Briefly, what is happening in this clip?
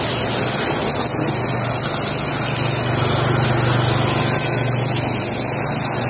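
Handheld butane blow torch burning with a steady hiss as its flame is played over a skewer of squid.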